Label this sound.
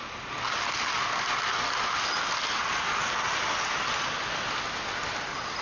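model train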